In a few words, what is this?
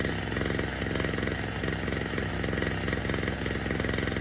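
dirt bike engine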